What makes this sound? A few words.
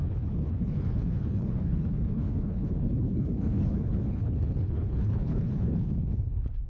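motorcycle engine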